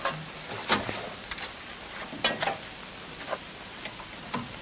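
A few irregular metallic clicks and knocks from the lock levers and foot-firing safety on a 40 mm L/70 anti-aircraft gun mount being worked by hand: the travel locks for elevation and traverse being released before firing.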